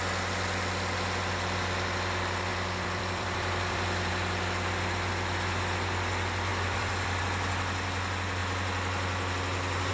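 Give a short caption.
Reconditioned V-type marine diesel engine running steadily on a test run, heard up close as a low, even drone with no change in speed.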